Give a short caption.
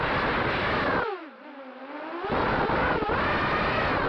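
Walkera F210 racing quadcopter's motors and propellers whining, the pitch rising and falling with the throttle.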